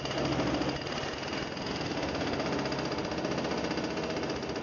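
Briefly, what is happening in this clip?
Brokk 800 demolition robot's hydraulic breaker hammering rapidly and continuously at the slag built up on a steel ladle's mouth, knocking it loose.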